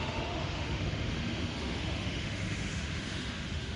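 Full-size school bus driving past, its engine and tyre noise steady throughout.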